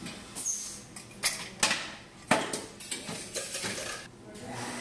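Metal clinks and knocks of a small metal-grilled exhaust fan and a screwdriver being handled inside a steel equipment cabinet, several sharp clatters in the first three seconds. A steady hum comes up near the end.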